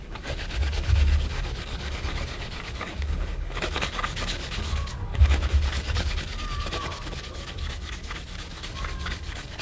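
Paper tissue rubbing over a remote control's circuit board in faint, quick back-and-forth strokes with a few brief pauses, wiping the keypad contact pads clean.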